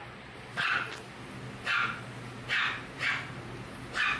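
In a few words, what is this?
dog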